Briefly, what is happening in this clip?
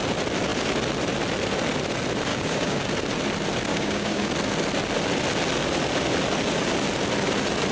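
Heavy wind rush on the microphone of a moving motorcycle.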